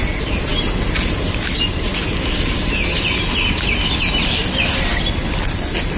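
Small birds chirping, with a quick run of short calls in the middle, over a steady rushing background with scattered clicks.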